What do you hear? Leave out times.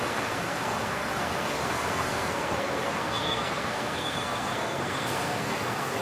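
A steady, even rush of ambient background noise with no distinct events.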